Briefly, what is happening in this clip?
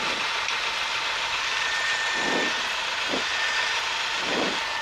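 Steady cabin noise of a Cessna 172 rolling out on the runway after landing, the engine at low power under a steady rush of noise.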